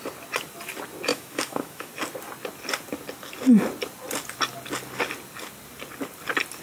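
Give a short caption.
Close-miked eating: a person bites and chews crunchy raw vegetables with chili paste, making many small wet crunches and clicks.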